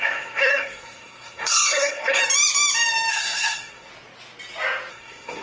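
A rubber squeaky dog toy squeaking in a rapid run of high squeals for about two seconds as bulldog puppies chew and tussle over it, after a couple of short puppy grunts.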